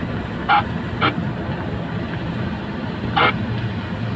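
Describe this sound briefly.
Steady road and engine noise inside a car driving on a wet road.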